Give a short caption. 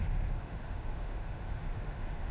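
City bus driving past on a snow-covered street: a low engine rumble that grows steadily louder as it approaches.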